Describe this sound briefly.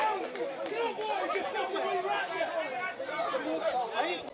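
Many voices talking and calling at once, overlapping and indistinct, during a stoppage in a football match.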